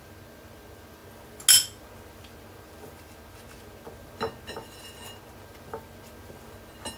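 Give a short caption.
Kitchenware clinking.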